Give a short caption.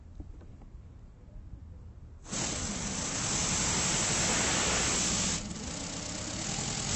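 Lego Technic V8 engine model running on compressed air, with a loud hiss of air.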